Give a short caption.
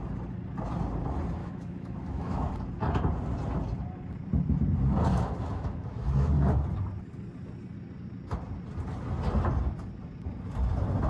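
A heavy machine's engine working under load while a steel shipping container is dragged across round posts over gravel, with irregular knocks and creaks from the container and posts.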